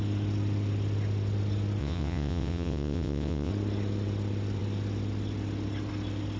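Steady electrical hum with a buzzing edge, picked up by the nest-box camera's microphone, over a faint hiss.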